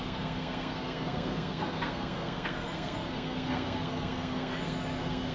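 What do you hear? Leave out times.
Steady hum of an idling engine, even in level throughout, with a few faint short ticks over it.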